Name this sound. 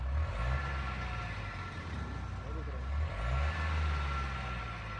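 car exhaust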